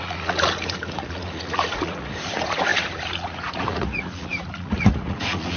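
Scattered knocks and clicks of gear being handled on a small fishing boat, over a steady low hum, with one louder knock about four and a half seconds in.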